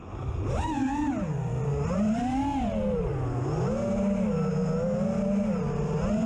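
Brushless motors and propellers of an FPV freestyle quadcopter (Supafly Flipmode frame with T-Motor F60 Pro II 2500kv motors), heard from the quad's onboard camera with wind rush, whining up and down in pitch as the throttle changes. The throttle is cut right at the start, punched up again about a second in, then varies through steadier passes.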